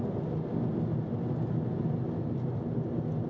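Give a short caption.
Steady road and engine noise of a car travelling at highway speed, heard from inside the cabin.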